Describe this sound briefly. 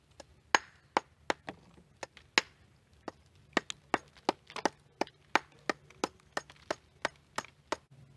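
Hammer chipping old mortar off a reclaimed brick.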